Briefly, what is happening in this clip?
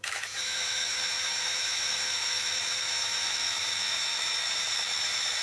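Canon EOS RT's built-in film-transport motor rewinding the 35 mm film back into its cartridge.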